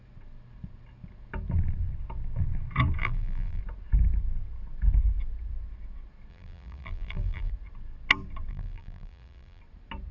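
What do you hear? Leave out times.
Air buffeting the microphone of a camera spinning on a ceiling fan.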